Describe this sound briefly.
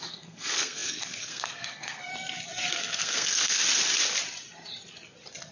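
Leafy wild bitter melon (ampalaya) vines rustling and crackling as a hand pulls and parts them, in several swells with small snaps.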